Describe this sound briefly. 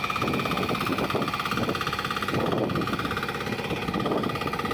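VST 95 DI Ignito power tiller's single-cylinder direct-injection diesel engine running steadily under load while tilling, with a fast, even clatter and a steady high whine.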